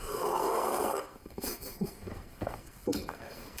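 A person slurping a sip of a drink: a noisy sucking sound lasting about a second, followed by a few small faint clicks.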